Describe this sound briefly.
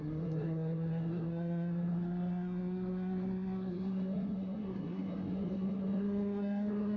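Audi S3 2.0 TFSI turbocharged four-cylinder engine in a modified VW Caddy, heard from inside the cabin, pulling at high revs under full load.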